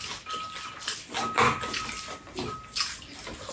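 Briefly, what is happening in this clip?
Two people eating at a table: quiet chewing and slurping with chopsticks and a spoon clicking against ceramic bowls, in scattered short sounds.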